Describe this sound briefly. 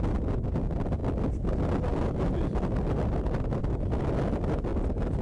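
Strong wind buffeting the microphone in a loud, steady rumble.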